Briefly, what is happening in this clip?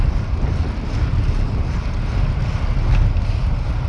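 Steady wind rush on the microphone of a moving bicycle.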